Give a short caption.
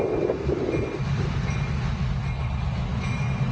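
LIRR MP15AC diesel switcher locomotive running as it leads a work train slowly over a grade crossing, with a high ding repeating evenly over it, the crossing bell.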